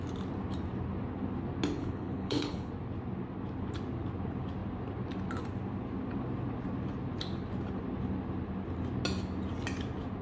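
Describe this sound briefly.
Metal spoon clinking and scraping against a stainless steel bowl while eating, in scattered short clinks.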